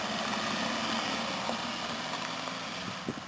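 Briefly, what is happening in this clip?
A white Audi A3 hatchback rally car driving past.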